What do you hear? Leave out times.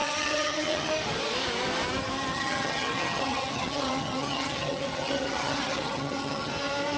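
Several large-scale petrol RC off-road buggies racing, their small two-stroke engines buzzing at high revs.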